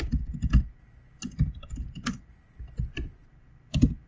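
Computer keyboard typing, keystrokes coming in short irregular bursts with pauses between them, a louder pair of strokes near the end.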